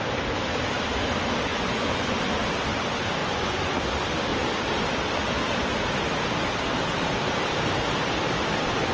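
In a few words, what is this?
waterfall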